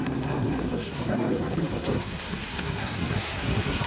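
Wind buffeting the microphone, a loud uneven rumble.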